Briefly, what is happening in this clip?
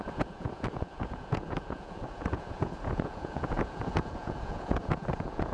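Passenger train running at speed on the Trans-Siberian line, heard from inside a carriage: wheels clicking and rumbling over the rails under a steady rush of wind over the microphone, with a faint steady high tone.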